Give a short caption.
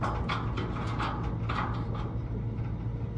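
Irregular scuffing and rustling as a cheetah leaps up against a man and the wire-mesh fence, in two bursts of activity, over a steady low hum.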